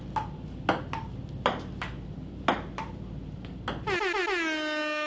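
Table tennis rally: a celluloid ping-pong ball clicking back and forth off paddles and table, about two hits a second. About four seconds in, a loud held tone starts, dropping in pitch at first and then holding one steady note.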